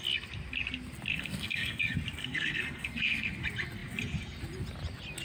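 Small birds chirping in quick, dense clusters of short high calls, with low rustling and handling noise underneath.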